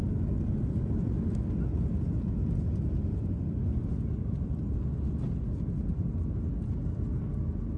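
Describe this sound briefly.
Inside an airliner's cabin during the landing rollout: a loud, low rumble of jet engines and wheels on the runway that slowly fades as the aircraft slows.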